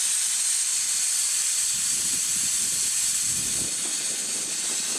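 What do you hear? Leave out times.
Steady steam hiss from the SMC1 'Coffee Pot' steam motor coach standing at rest, with steam escaping beneath its cylinder and valve gear.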